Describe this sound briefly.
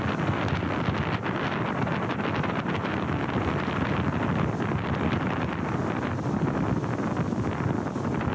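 Wind buffeting the microphone over the steady rush of heavy surf breaking and washing up a beach.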